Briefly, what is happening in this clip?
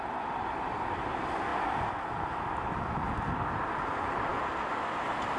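A Class 66 diesel freight locomotive with its two-stroke V12 engine draws slowly closer at the head of a freight train. It is heard against steady road-traffic noise and gusts of wind buffeting the microphone.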